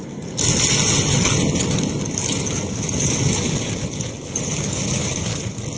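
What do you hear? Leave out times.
Vacuum cleaner hose with a crevice tool sucking spilled rice and bath salt out of carpet: a steady suction hiss with irregular surges of grains crackling and rattling up the hose as the tool moves through the piles.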